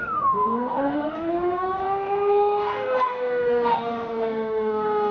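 E57 motor siren winding up for a fire brigade alarm, its tone rising steadily for a few seconds and then holding. A dog howls along with it.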